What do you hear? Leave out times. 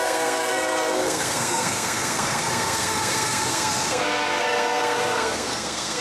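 BNSF freight train passing close by.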